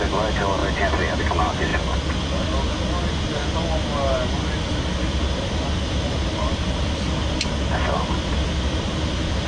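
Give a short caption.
Steady flight-deck noise of an airliner in flight: a loud, even low rush of airflow and engines filling the cockpit.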